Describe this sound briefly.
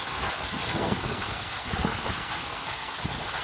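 Water rushing and spraying around a bowl water slide as a steady hiss, over an uneven low rumble.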